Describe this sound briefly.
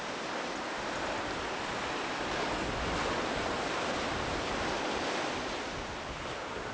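Ocean surf breaking and washing ashore.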